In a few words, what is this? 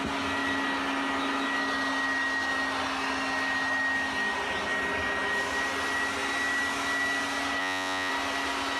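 vacuum cleaner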